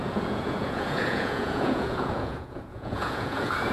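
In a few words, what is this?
drill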